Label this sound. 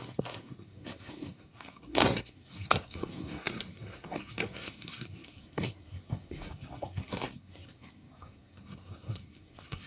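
plastic wrap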